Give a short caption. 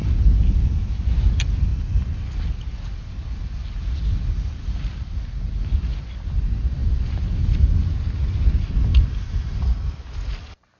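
Strong gusty wind buffeting the microphone.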